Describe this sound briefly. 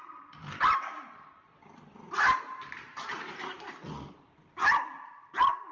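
Small Yorkshire terrier barking at a broom, about five sharp, loud barks spread out with rough low noise between them.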